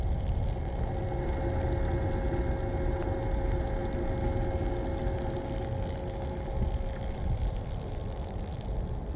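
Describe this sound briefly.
Steady low rumble of wind on the microphone while the DIY camping shower runs, its 12 V bilge pump spraying water from a water-balloon filling adapter onto grass.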